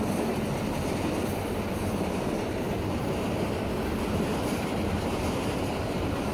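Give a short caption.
Long freight train of enclosed autorack cars rolling steadily past a grade crossing: the noise of the cars' wheels running on the rails.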